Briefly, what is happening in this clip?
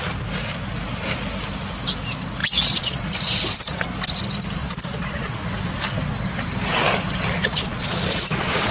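Baby macaque squealing.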